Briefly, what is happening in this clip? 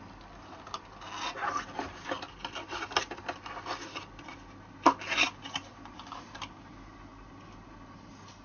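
Small cardboard Matchbox toy boxes being handled: card flaps folding, scraping and tapping, in irregular crisp scratches and clicks.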